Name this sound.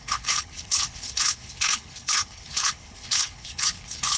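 salt grinder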